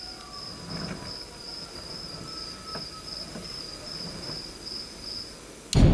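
A cricket chirping in an even string of short high pulses that stops just before the end, faint, with a few soft rustles underneath.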